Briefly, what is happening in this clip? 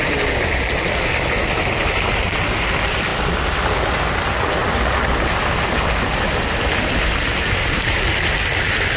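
Steady rushing of a small stream of water flowing between rocks, with a low rumble underneath.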